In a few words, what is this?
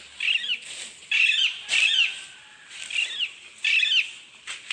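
footsteps in grass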